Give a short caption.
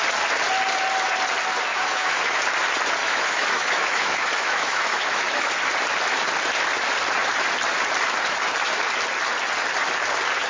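Large audience applauding, a dense, even clapping that holds at a steady level throughout.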